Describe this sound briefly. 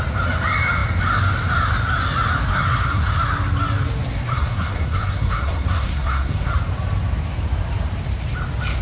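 Crows cawing in short series of a few harsh calls at a time, over a steady low rumble.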